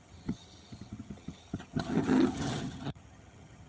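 Handling noise: scattered light clicks and knocks, then a louder rustling scrape that cuts off abruptly about three seconds in.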